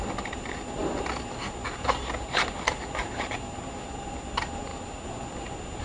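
Scissors cutting craft paper along a curved outline: a few faint, irregular snips.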